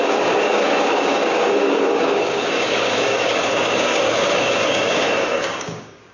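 Metal lathe running with a lathe tool cutting a turning metal workpiece: a steady machining noise with a hum and a thin whine. It cuts off suddenly about five and a half seconds in.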